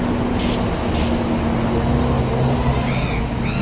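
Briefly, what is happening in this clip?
Street traffic: a heavy vehicle's engine running with a steady low hum.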